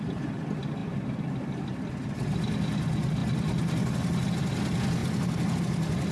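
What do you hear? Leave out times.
A 1959 Ford Thunderbird's V8 running steadily as the car drives, heard from inside the cabin, sounding smooth.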